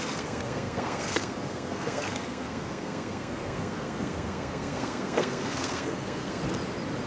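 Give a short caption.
Swimming-pool water sloshing and splashing around a swimmer moving just below the surface, with a few brief louder splashes scattered through.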